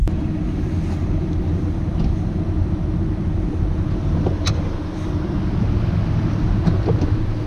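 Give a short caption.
Bass boat motor running steadily with wind noise on the microphone, and a few sharp clicks.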